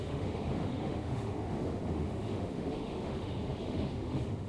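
Trains passing close by: a Keikyu commuter train rolling across a steel truss bridge, with a Narita Express E259 passing below. The wheels on the rails make a steady, loud rumble with a few faint clicks.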